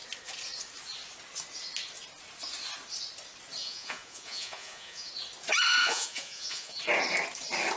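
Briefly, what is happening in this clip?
Puppies yapping and barking in short, sharp bursts while play-fighting.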